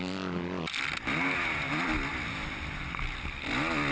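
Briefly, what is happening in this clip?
Motocross bike engines revving up and down as riders accelerate and shift through the gears.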